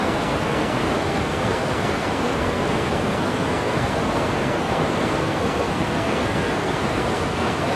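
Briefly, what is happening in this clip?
Tenaya Creek flowing, a steady, full rush of water that holds an even level throughout.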